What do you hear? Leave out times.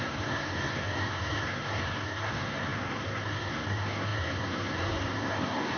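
Rice combine harvester running steadily while cutting standing rice, a constant engine hum.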